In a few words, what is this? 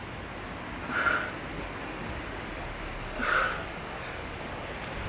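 breathing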